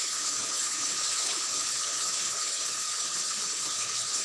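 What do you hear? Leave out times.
Fish curry cooking in a pot over the flame: a steady sizzling, bubbling hiss of the masala gravy.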